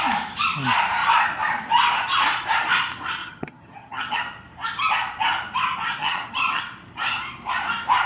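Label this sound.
dog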